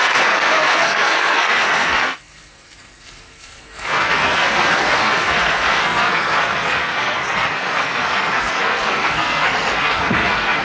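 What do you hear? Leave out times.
Large audience applauding.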